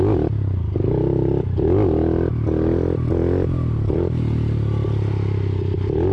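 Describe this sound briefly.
Honda CRF50 pit bike's small four-stroke single-cylinder engine running while riding.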